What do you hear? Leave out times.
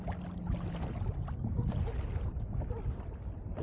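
Water splashing and lapping against a plastic sit-on-top kayak's hull as it moves across a lake, with wind buffeting the microphone.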